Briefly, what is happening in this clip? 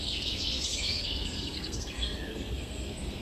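A dense chorus of many birds chirping and calling at once, unbroken, over a low steady rumble.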